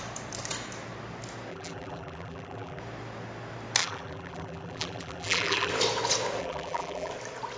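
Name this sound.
quench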